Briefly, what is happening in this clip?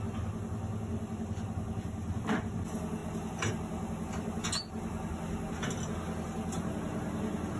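Tyre-changing machine running with a steady motor hum while a car tyre is worked onto a steel rim, with sharp metallic clicks and knocks at irregular intervals.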